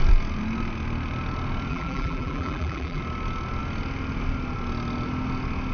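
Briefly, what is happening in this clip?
ATV engine running under way on a dirt trail, its pitch rising and falling gently as the throttle changes.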